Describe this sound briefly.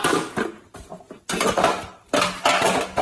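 Small hard toy containers, among them a printed tin box, being handled and knocked together, clattering and rattling in several bursts.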